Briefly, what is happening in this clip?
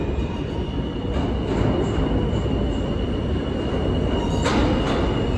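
New York City subway train (an R train) pulling into an underground station, with a steady rumble.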